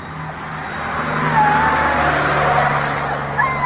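A vehicle passes on the road, its engine and tyre noise swelling and then easing off, while a Doberman on a leash whines in thin wavering tones, ending in a sharp falling whine just before the end.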